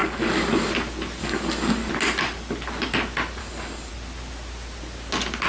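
Handling noise as small bolts are pushed through a hinge on a plastic costume panel: scattered clicks and light knocks of bolts and plastic. There is a sharp click about two seconds in and a few more clicks near the end.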